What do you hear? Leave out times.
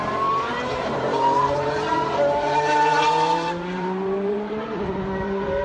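2017 Formula 1 cars' turbocharged 1.6-litre V6 hybrid engines running on track, their pitch rising and falling over and over as the cars accelerate, change gear and slow for corners.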